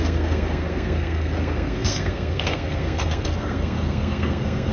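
Steady low rumble of boat engines on the river, with a few short clicks and knocks over it.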